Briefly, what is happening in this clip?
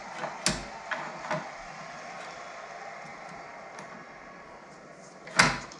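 Scattered sharp clicks and knocks from a Pro's Pro Tomcat MT400 stringing machine's clamps and tensioner as racket strings are pulled and clamped.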